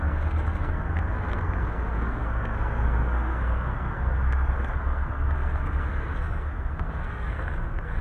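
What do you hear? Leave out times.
Steady outdoor background noise with a fluctuating low rumble, with no clear motor whine standing out.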